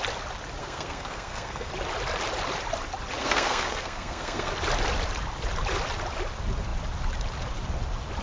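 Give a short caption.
Rushing water, rising and falling in uneven swells.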